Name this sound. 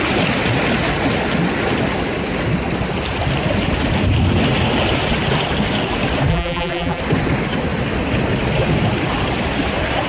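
sea waves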